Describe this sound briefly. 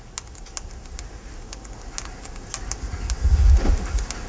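Mobile phone keypad buttons being pressed, a run of faint irregular clicks over a low rumble.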